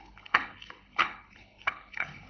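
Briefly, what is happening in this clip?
A spoon clinking against a small bowl while stirring a thick cream-cheese filling with chopped nuts and honey: about eight irregular sharp taps, with soft stirring between.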